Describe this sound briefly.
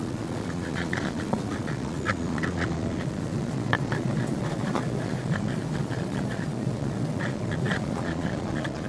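Small scratching and clicking of a wet deer-rawhide strip being twisted and spliced by hand into a bowstring, over a steady outdoor hiss, with short high chirps now and then.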